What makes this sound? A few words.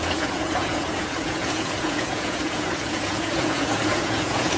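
water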